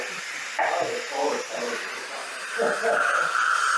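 A steady air hiss from a dental instrument held at the tooth, starting about three seconds in, over low background voices; a sharp click a little under a second in.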